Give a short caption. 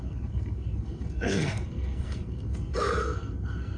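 A man gasping for breath, winded after a set of push-ups.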